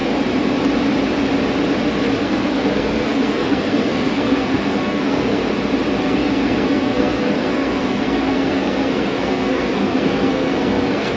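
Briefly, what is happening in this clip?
Powered-up Miyano BNE-34S2 CNC lathe idling: a steady machine hum with a strong low drone.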